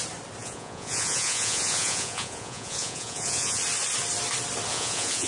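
1986 Hunter Original ceiling fan running, heard mostly as an airy hiss of moving air that swells and fades every second or so, over a faint steady hum.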